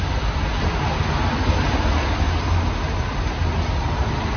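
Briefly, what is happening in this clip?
Steady low rumbling noise from a faulty camera microphone.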